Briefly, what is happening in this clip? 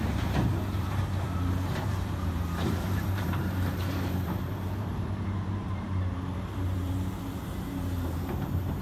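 Huina remote-control excavator working, with a steady low engine-like drone.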